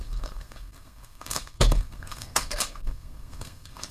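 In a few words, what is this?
wrapper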